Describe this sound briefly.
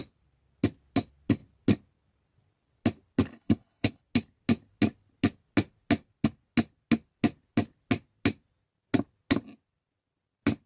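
Hammer tapping a brass bullet casing on the anvil of a steel bench vise.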